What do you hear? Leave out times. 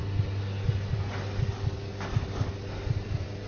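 Aircraft engine drone heard from inside the cabin in flight: a steady low hum with irregular low buffeting thumps running through it.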